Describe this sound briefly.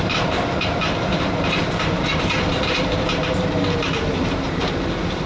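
Scania N94UD double-decker bus heard from inside on the upper deck while driving: the engine and transmission whine glides down in pitch.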